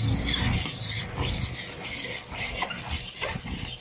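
A metal fork stirring and scraping against a bowl, working an egg into dry pancake mix, with irregular light clicks as the tines hit the bowl.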